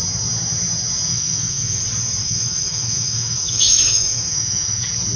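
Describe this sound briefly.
Steady high-pitched chorus of insects buzzing without a break.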